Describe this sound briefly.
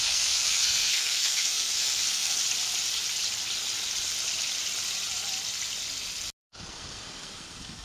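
Steady hissing sizzle of food frying in hot oil.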